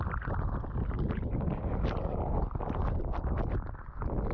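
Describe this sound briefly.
Molten aluminum entering a bucket of water beads and boiling the water around it.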